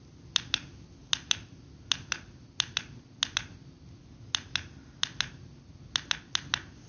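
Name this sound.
clicking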